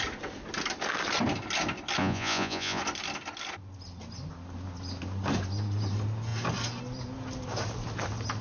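Quick metal clicks and clanks of tools on the UAZ Patriot's front-bumper fastenings, worked from underneath. About three and a half seconds in this gives way to a steady low hum with faint high chirps and a few knocks as the bumper is pulled loose.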